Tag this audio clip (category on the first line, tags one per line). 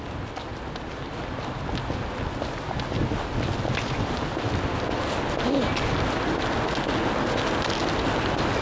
Soundscapes > Urban
cars
walking
traffic